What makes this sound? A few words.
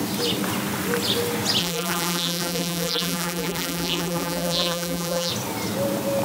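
bird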